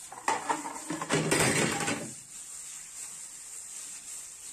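Minced meat, breadcrumbs and oil being kneaded by a hand in a plastic glove in a steel bowl: about two seconds of loud mixing noise near the start, then fainter.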